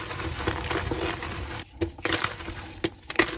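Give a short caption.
Hands crushing and crumbling blocks of homemade plain gym chalk: a continuous run of dry crunches and crackles, broken by irregular sharper snaps as chunks break apart.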